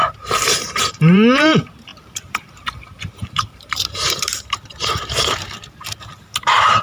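A man chewing and crunching raw shrimp, with small crackles and clicks from the food and the plastic bag being handled. About a second in he lets out a short vocal exclamation that rises and then drops in pitch.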